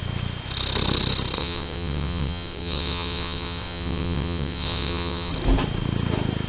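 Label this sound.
cat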